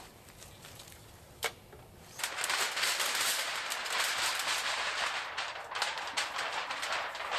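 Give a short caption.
Camping gear being handled and packed by hand: a run of sharp clicks and knocks.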